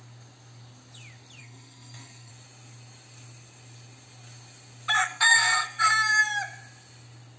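Crossbred gamecock rooster crowing once about four and a half seconds in: a short, loud crow in a few broken segments lasting about a second and a half.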